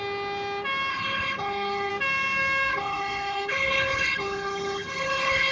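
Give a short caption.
Swiss fire engine's two-tone siren, alternating steadily between two notes and growing louder as the truck approaches, with the truck's engine rumbling as it passes close.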